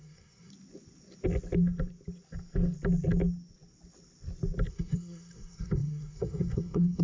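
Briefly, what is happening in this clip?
Underwater pops, clicks and sloshing in irregular bursts with short quiet gaps, as picked up by a submerged camera among tilapia feeding on floating kangkong leaves.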